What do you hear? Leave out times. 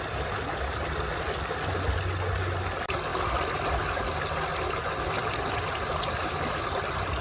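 Shallow stream running over rocks, a steady rushing and trickling, with a low rumble coming and going underneath.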